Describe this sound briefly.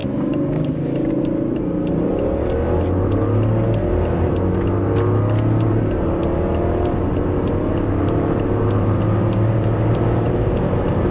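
BMW 5 Series turbocharged three-litre inline-six engine accelerating hard at full throttle from a standstill up through the gears, its pitch rising and stepping as it shifts.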